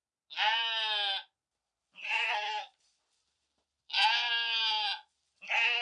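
Sheep bleating: four loud, quavering bleats of about a second each, the second one shorter.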